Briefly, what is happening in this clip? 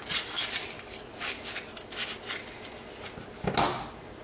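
Flat steel bars of 1084 and 15N20 clinking, sliding and scraping against each other and the metal bench top as they are shuffled and set down in stacks.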